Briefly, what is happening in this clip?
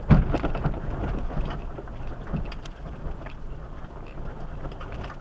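A four-by-four SUV crawling a rough trail: a steady low engine and drivetrain rumble with frequent knocks and crunches as the tyres and suspension go over rocks.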